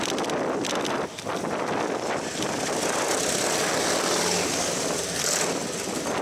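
Steady rush of wind and road noise picked up by a microphone moving along with a bicycle, with a brief dip about a second in.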